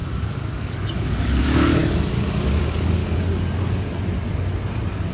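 Motor scooters running in street traffic on a wet road, with a low steady engine hum; one vehicle passes close, loudest about one and a half seconds in, with a rise and fall of engine and tyre noise.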